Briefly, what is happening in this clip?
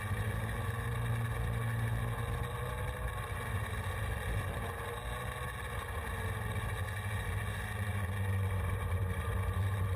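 Racing go-kart engine heard from onboard, running at speed for the whole stretch, its pitch rising and falling as the kart accelerates and slows.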